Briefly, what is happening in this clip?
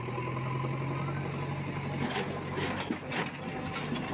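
Diesel engine of a JCB backhoe loader running steadily.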